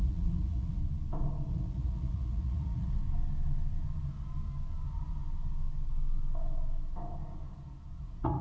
Vasaknos, Lithuania, metallic stage
some kind of summer concert state on a water. geophone on the construction